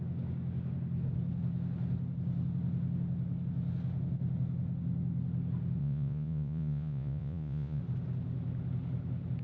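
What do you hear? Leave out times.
A motorboat's engine running steadily underway, a loud unbroken low drone with an even hum, over a fainter rushing hiss.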